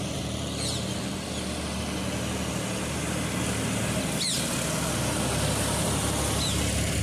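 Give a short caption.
Steady low engine hum, slowly growing louder.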